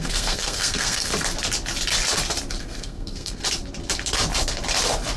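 Foil trading-card pack wrapper crinkling and tearing as hands peel it open: a steady run of crackles with a few louder bursts.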